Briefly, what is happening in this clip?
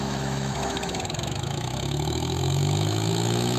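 Two Swaraj 855 tractors' three-cylinder diesel engines running hard, pulling against each other while coupled rear to rear.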